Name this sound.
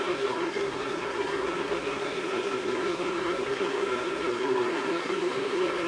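motorboat engine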